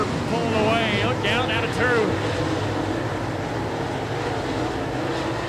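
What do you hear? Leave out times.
Pack of dirt super late model race cars with V8 engines running at racing speed.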